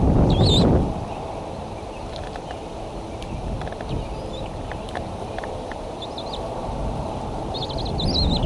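Wind rumbling on an outdoor nest-cam microphone, swelling in a gust about half a second in, with short high bird chirps about half a second in and again near the end.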